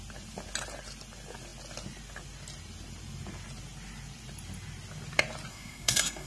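Chopped vegetables tipped from a metal bowl into a pressure cooker: scattered clinks of the bowl against the cooker rim and the pieces dropping in, with the loudest clink and a short clatter about three-quarters of the way through, over a low steady hum.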